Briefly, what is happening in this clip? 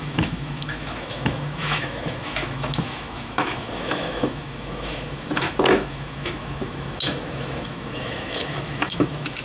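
Scattered clicks and light taps of hands handling the RC truck's wires and plastic plug connectors.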